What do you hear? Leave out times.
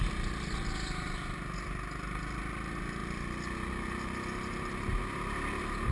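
Go-kart engine running steadily, its pitch rising and falling as the kart speeds up and slows. A few short knocks come through.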